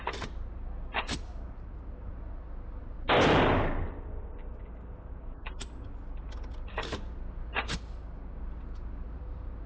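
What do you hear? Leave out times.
AR pistol with a Franklin Armory binary trigger fired in an indoor range.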